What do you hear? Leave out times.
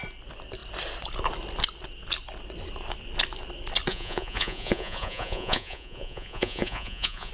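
Close-miked eating of curried pork ribs and rice by hand: chewing and biting meat off the bone, with many small wet mouth clicks.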